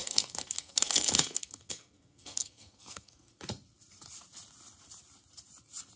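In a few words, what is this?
foil wrapper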